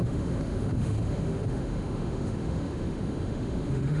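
Low, steady rumble of a car's engine and tyres on a wet motorway, heard from inside the cabin while moving slowly in queuing traffic.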